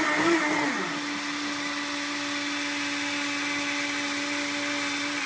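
Two countertop blenders, a Blendtec and a Cuisinart, blending a red fruit-and-ice drink side by side. One motor winds down with a falling pitch about a second in. The other runs on at a steady pitch, then begins to wind down near the end.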